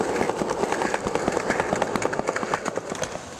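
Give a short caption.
Skateboard wheels rolling over a concrete sidewalk.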